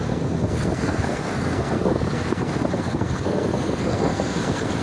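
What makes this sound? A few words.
sea waves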